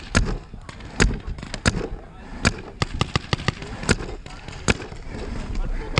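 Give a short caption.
Paintball markers firing during a game: dozens of sharp pops at irregular intervals, some coming in quick runs of several shots.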